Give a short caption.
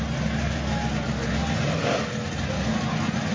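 Car engines at a car show.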